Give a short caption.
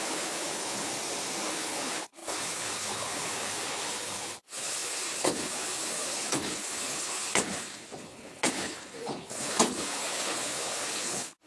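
Steady hiss with scattered short knocks, cut off abruptly several times.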